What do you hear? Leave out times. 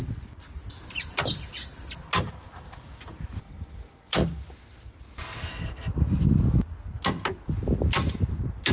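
Hand tools and wooden fittings being set into and taken from the racks of a wooden tool cabinet.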